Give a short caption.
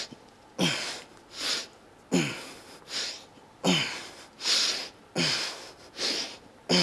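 A man's forceful, rhythmic breathing through a dumbbell set.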